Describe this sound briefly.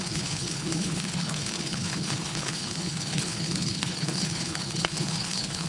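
Gold wire sparkler burning, a steady fizzing hiss dotted with many small sharp crackles as sparks burst off it.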